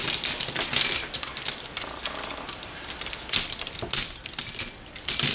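A bunch of American Lock 1100 series padlocks and brass keys jangling on a carabiner as they are handled. There is rattling and clinking at the start, two sharp metal clicks around the middle, and more jingling near the end as one lock is pulled free.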